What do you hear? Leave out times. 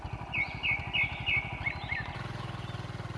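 Birds chirping in scattered clusters of short, quick high notes over a faint, steady low hum.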